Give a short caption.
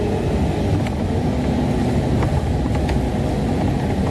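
Steady engine and road rumble heard from inside an Alexander Dennis Enviro500 MMC double-decker bus as it drives along.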